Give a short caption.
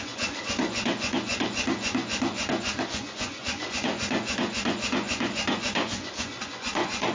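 Power hammer pounding a hot steel bar in rapid, evenly spaced blows, drawing it square.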